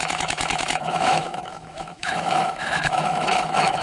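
Paintball marker firing a rapid string of shots, about ten a second, that stops about a second in. It is followed by steady scraping and rustling noise as the player moves with the gun.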